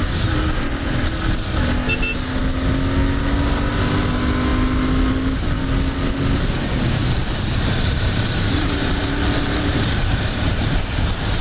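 Royal Enfield 650 parallel-twin motorcycle engine running steadily at road speed, with wind rushing over the microphone.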